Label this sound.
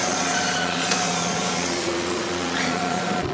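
cable fitting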